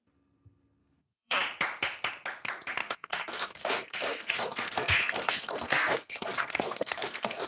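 Applause from several people clapping over a video call, their open microphones mixed together. It breaks out suddenly about a second in, after near silence, and keeps up as dense, irregular claps.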